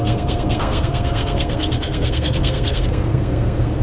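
A fine rasp grater scraping the peel of an orange in quick, even strokes, grating zest. The rasping stops about three seconds in.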